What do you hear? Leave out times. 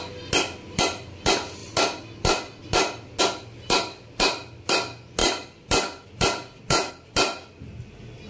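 A hammer striking metal in an even rhythm.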